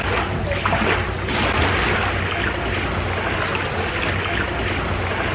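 Steady outdoor background noise: an even hiss with a faint low hum underneath, with no single event standing out.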